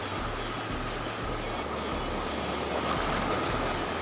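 Steady rush of sea surf washing over a rocky reef, with wind rumbling on the microphone.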